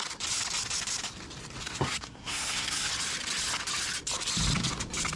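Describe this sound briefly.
Fine P600 sandpaper rubbed by hand over the pressed-steel cab of a Buddy L toy truck.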